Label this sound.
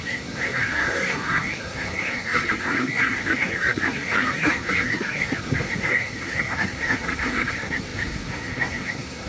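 goose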